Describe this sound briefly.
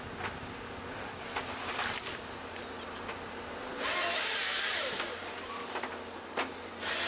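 Volvo EC210 excavator's diesel engine running steadily under hydraulic load while its LogMax 7000XT harvester head processes a eucalyptus stem.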